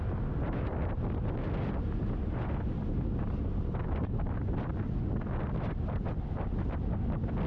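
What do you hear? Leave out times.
Motor scooter engine pulling away and accelerating, with a slowly rising whine as speed builds.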